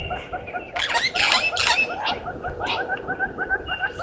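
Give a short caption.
African wild dogs twittering.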